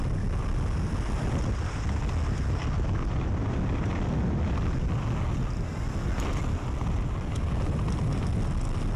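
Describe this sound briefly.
Loud, steady wind noise buffeting the camera's microphone as a downhill mountain bike descends at speed, mixed with tyres running over loose dirt and a few short knocks of the bike over rough ground.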